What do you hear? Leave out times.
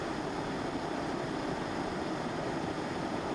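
Kerosene pressure stove (Primus-type burner) burning steadily: a continuous, even rushing roar of the flame that holds one level throughout.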